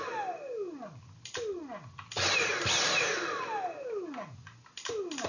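Dyson V7 cordless handheld vacuum's motor switched on in short bursts, four times. Each burst ends in a falling whine as the high-speed motor spins down.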